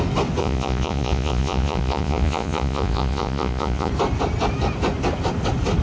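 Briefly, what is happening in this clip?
Steam locomotive working hard at the head of the train, heard from a carriage window.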